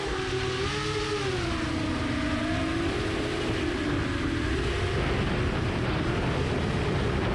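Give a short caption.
FPV quadcopter's brushless motors (2507, 1800 kV) and propellers whining, the pitch rising and falling constantly with throttle.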